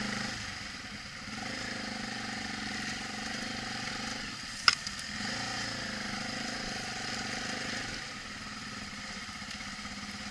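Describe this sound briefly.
Quad bike (ATV) engine running over a rough trail, its pitch rising and falling with the throttle, under a steady rushing noise.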